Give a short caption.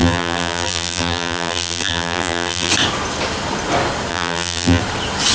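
Vegetable peeler scraping the skin off a cucumber in short, repeated strokes, with a few soft knocks against a wooden cutting board.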